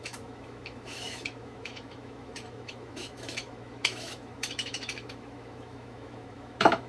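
Vegetable peeler scraping the skin off a cucumber in short, irregular strokes, then a sharp knock about six and a half seconds in, the loudest sound.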